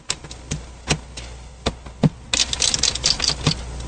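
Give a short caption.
Precision screwdriver clicking and scraping on the tiny Wi-Fi antenna screws and metal frame of a MacBook Pro.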